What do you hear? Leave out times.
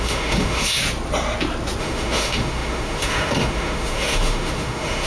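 Soft scattered knocks and rubs of bare hands and feet shifting against plastered hallway walls.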